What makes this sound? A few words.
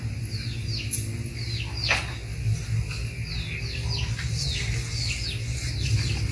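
bird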